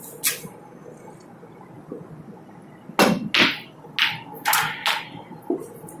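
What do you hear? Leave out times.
Snooker cue and balls: two light clicks early.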